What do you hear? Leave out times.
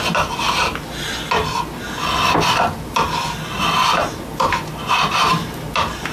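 Draw knife shaving a hickory sledgehammer handle.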